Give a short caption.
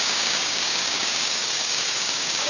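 Compressed air hissing steadily as it is bled from the tank of an ABAC 100-litre air compressor.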